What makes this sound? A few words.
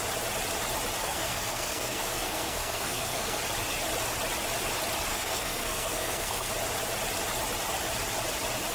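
waterfall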